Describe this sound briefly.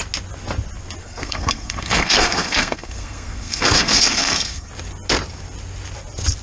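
Irregular rustling and crinkling with a few sharp knocks.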